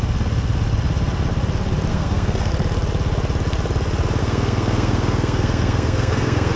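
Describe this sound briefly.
Motorcycle engine running steadily while riding.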